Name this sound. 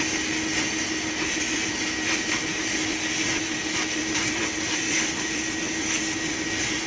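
sandblaster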